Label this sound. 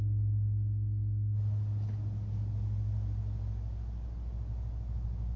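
lighter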